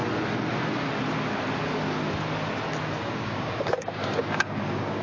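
Steady, loud mechanical drone with a low hum running under it, with a few sharp clicks and knocks about four seconds in.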